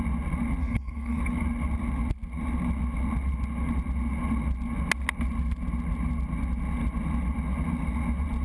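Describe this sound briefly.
Steady wind and road rumble on a GoPro action camera riding along on a road bicycle at speed.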